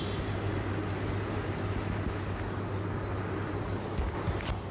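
Steady background noise with a low hum and faint high chirps repeating about twice a second; two light clicks come about four seconds in.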